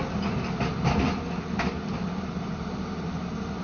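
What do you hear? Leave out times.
Tata Hitachi Zaxis 220 excavator's diesel engine and hydraulics running steadily under work.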